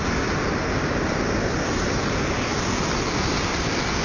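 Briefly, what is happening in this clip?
Muddy flash-flood water rushing in a torrent: a loud, steady, unbroken rush of water noise.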